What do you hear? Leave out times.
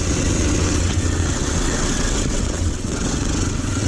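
Kawasaki KLX230's single-cylinder four-stroke engine running while the bike is ridden on a dirt track, its revs rising and falling with the throttle, over a steady rush of wind noise on the microphone.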